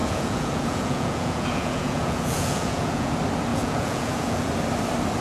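Stick-welding power source running with no arc struck: a steady transformer hum and cooling-fan noise. A couple of brief scuffs are heard, near the start and about two seconds in.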